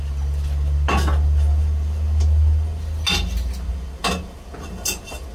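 Metal tongs clinking against a stainless steel pot and steamer basket as rolled fabric bundles are set in to steam: four sharp clinks, the second the loudest, over a steady low hum.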